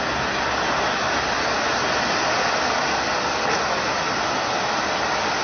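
A 5-metre, 60-second gold-to-silver ground fountain firework burning: a steady, continuous hissing rush from its spark spray.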